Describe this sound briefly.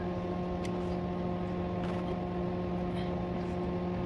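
Steady electrical hum with several fixed tones running throughout, with a few faint taps and clicks as fried eggplant slices are laid into a metal baking tray.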